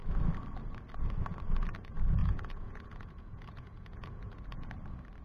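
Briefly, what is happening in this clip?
Wind buffeting and road jolts on the microphone of a camera riding on a moving bicycle: irregular low thuds and rattles that come in clusters.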